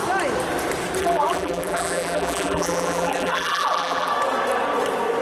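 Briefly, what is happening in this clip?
Table tennis ball clicking repeatedly off bats and table during rallies, over voices talking.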